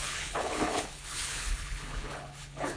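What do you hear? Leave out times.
A cat's paw nudging a small drinking glass along a stone kitchen countertop: a few light knocks and scrapes of glass on the counter, some with a faint ring, over a steady low hum.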